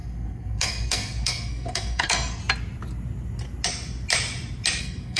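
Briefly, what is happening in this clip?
Sharp metallic clicks from hand tools working on a tractor's hydraulic lift cover.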